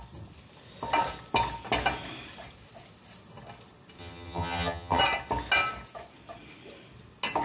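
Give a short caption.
Wooden spoon knocking and scraping against a frying pan and plate as fried pancetta is scooped out, in irregular strokes, over a faint sizzle of hot fat.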